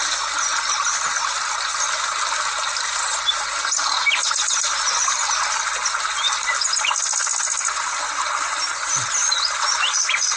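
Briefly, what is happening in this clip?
Birds chirping and singing: scattered short high chirps, quick trills and whistles over a steady faint hiss.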